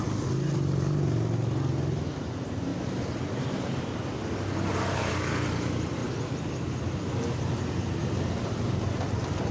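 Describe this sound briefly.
Street traffic.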